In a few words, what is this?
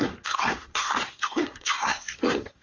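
ice chewing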